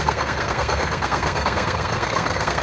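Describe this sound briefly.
Wooden roller coaster train being hauled up the lift hill: a steady, rapid mechanical clatter of the lift chain and anti-rollback ratchet.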